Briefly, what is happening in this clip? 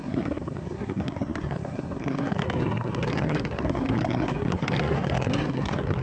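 Motorboat engine running steadily under way, a low drone with wind buffeting the microphone and water rushing past.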